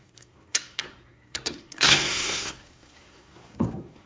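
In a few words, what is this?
cordless drill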